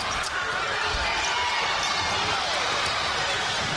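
Steady crowd noise in a college basketball gym during live play, with a few short sharp sounds from the court near the start as players fight for a rebound.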